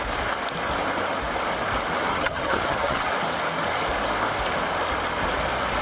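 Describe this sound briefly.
River rapids rushing steadily over rocks.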